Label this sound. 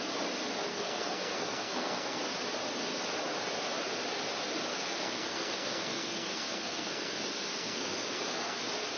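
water spray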